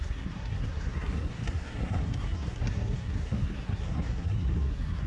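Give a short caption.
Wind buffeting the microphone of a camera mounted on a moving road bike.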